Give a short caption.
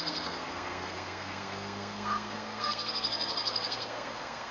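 Male dark-eyed junco singing.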